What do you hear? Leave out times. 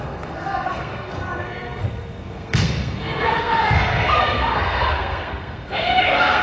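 A volleyball being struck in a gymnasium.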